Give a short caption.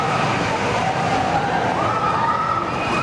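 Riders on an indoor roller coaster screaming as the train passes: several long, high screams overlap one another.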